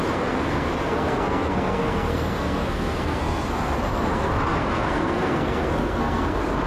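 Steady city traffic and road noise heard from a moving bicycle, a constant low rumble with no single event standing out.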